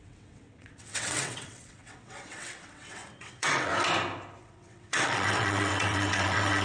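Electric drive motor of a profile pipe bender starting abruptly about three and a half seconds in, running briefly, then starting again and running steadily with a low hum as it turns the rollers through a chain drive. A short clatter comes about one and a half seconds in.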